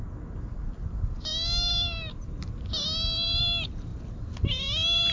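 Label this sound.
kitten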